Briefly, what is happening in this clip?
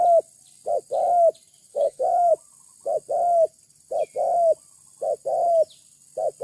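Spotted dove cooing close by.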